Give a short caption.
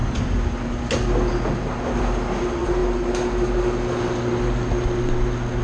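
SC50MD2 commercial washer-extractor running on new drum and motor bearings: a steady motor hum and drum rumble, with occasional sharp clicks.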